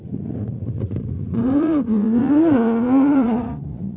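Rally car engine running hard in desert sand, its note rising and falling with the revs from about one and a half seconds in, after a stretch of rushing noise.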